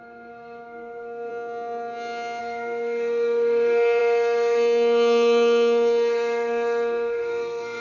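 ACA P-50 rotating dual-tone outdoor warning siren sounding its steady alert signal, a held two-note chord at 470 and 705 Hz. The rotating horn sweeps past: the sound swells to its loudest about three to six seconds in, then fades as the horn turns away.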